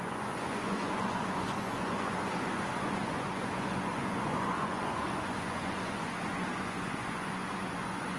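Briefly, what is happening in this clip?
Steady road traffic noise that swells and fades gently as vehicles pass, over a low steady hum.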